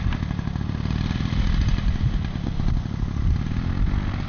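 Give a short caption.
Distant paramotor engine running steadily.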